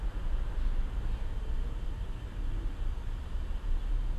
Bereichsbibliothek Architektur und Kunstwissenschaft @ TU Berlin - Enter Bib Architektur und Kunstwissenschaft
Deutschland, 9 March 2022